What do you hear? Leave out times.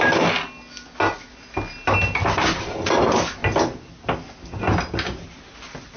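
Hacksaw cutting through the runner of a cast aluminium finned cylinder held in a vice.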